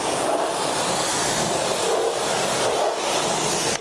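Pressure washer lance spraying a steady jet of water onto a car's bodywork, a loud, even hiss, rinsing the panel.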